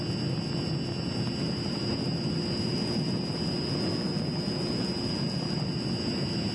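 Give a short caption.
Electric motor and propeller of a Mini Talon RC plane in steady flight, with wind rush, heard through the onboard camera's microphone: a Sunnysky 2216 1250 kV brushless motor turning an APC 9x6 propeller. It gives an even low drone with a steady high whine above it.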